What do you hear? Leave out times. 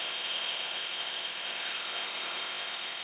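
Work Sharp Ken Onion Edition belt sharpener running with its coarse belt grinding a machete's steel edge: a steady grinding hiss over the motor's hum.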